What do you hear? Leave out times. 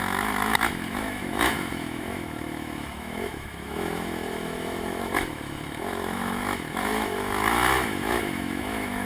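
ATV engine revving up and down as the quad is ridden hard on a rough dirt trail.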